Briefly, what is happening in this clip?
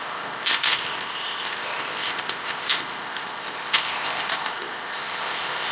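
Light clicks and taps of a hard plastic Play-Doh knife and tools against a table while modelling dough is cut into strips.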